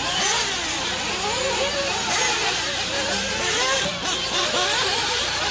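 Several nitro RC buggy engines, small two-stroke glow engines, running at high revs together, their overlapping pitches rising and falling continually as the cars accelerate and back off around the track.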